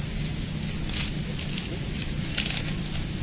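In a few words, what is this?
plastic bag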